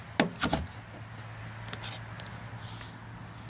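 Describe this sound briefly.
Handling of a pistol and a molded thermoplastic holster.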